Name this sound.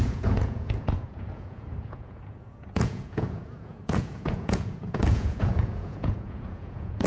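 fireworks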